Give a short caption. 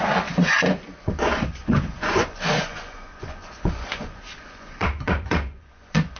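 Repeated sharp taps and knocks of hand tools tamping deck mud, the sand-cement mortar bed, along the edge of a shower floor.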